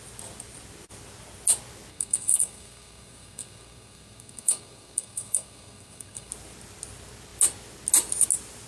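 Light metal clicks of a latch tool against the latch needles of a Brother 965i knitting machine during a hand chain cast-on. The clicks come in three small clusters of two to four, about every three seconds.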